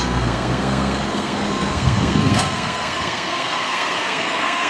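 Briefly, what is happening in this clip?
JR East E233-series electric commuter train running along a station platform. Its motor whine falls in pitch as it slows, over a low rumble.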